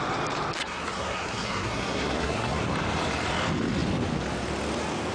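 Road traffic noise, with one vehicle passing close and loudest a little under four seconds in.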